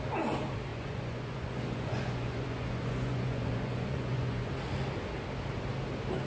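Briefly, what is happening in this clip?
A set of barbell back squats.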